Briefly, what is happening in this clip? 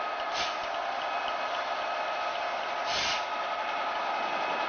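EWS Class 67 diesel-electric locomotive, with its EMD V12 two-stroke engine, running steadily with a droning hum and whine as it draws slowly along, growing gradually louder.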